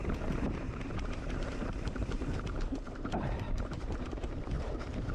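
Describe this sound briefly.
Mountain bike riding downhill over a rocky, leaf-covered trail, heard from a camera on the handlebars: the tyres rumble, the bike rattles and knocks over the rocks, and wind buffets the microphone.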